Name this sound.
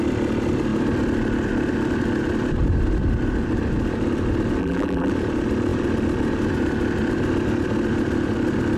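dirt bike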